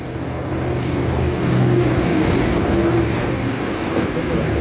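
A motor vehicle engine running close by, growing louder over the first two seconds, then holding a steady low hum.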